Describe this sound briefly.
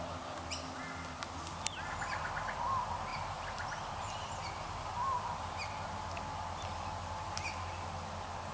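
Glossy black cockatoos feeding in a she-oak, with scattered sharp clicks and snaps as they crack the cones in their bills.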